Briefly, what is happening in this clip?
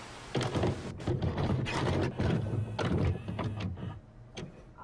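Hissy static with scattered clicks and crackles, in the manner of a worn VHS tape, ending with a few short rising glides.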